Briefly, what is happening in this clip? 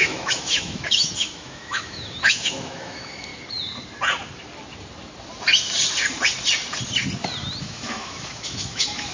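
Small birds chirping in short, sharp clusters, with a few thin high whistled notes.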